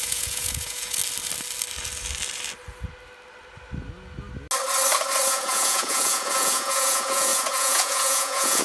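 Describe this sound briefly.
Manual stick arc welding of rebar onto a small steel plate: a crackling, sputtering arc that stops and restarts several times.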